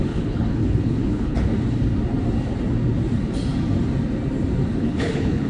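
A steady low rumble, with three faint short clicks about two seconds apart.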